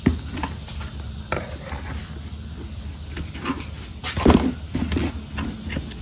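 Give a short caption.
A few scattered knocks and light clatter over a low steady hum.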